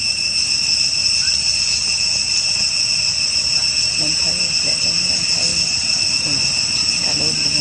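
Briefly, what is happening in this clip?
Insects calling in a continuous high, even drone, with faint scattered low sounds underneath.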